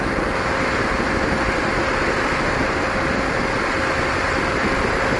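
Steady in-flight sound of a small electric FPV plane, as heard from its onboard camera: a custom-wound 1600 kV brushless motor and propeller running at a constant speed, a thin steady whine over a loud, even rush of wind across the microphone.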